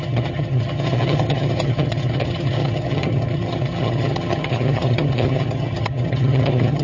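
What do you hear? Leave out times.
Heavy rain and hail pelting the roof and windscreen of a Mitsubishi Lancer sedan, heard from inside the cabin as a dense, loud clatter of countless small hits.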